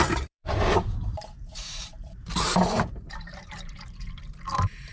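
Water being poured in three short pours, then a couple of light knocks near the end.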